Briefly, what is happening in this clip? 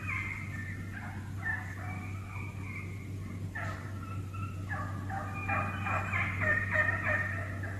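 A flock of eastern wild turkeys calling in overlapping bursts of quick, short notes: clucking and purring, with brief pauses between bursts.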